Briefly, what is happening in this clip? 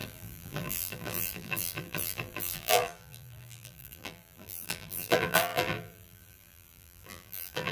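Hand ratchet wrench clicking in quick runs of strokes, backing out a rear brake caliper bracket bolt.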